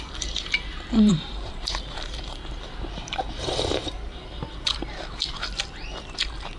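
Close-up mouth sounds of a person eating salmon sinigang: wet chewing and lip smacks with many short sharp clicks, a brief closed-mouth "mm" about half a second in, and a short sip of broth from a spoon around three and a half seconds in.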